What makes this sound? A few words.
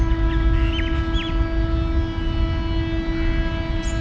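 train horn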